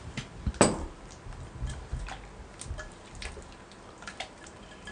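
Hands mixing chunks of beef in a yogurt marinade in a glass bowl: soft, faint wet squishing with small clicks, and one sharper click about a second in.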